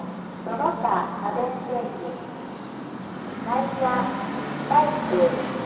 Hayashi, Ritto, Shiga, Japan - Field Recording
Recycling collection truck loudspeaker announcing items that the truck will pick up: bicycles, motocycles, etc.
Ritto, Hayashi 県道11号線, 5 May 2014